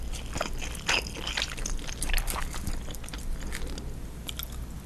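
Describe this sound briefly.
Close-miked biting, crunching and chewing of deep-fried breaded cutlet (tonkatsu and chicken katsu) with sauce.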